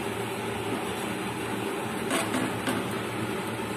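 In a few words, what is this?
frying pan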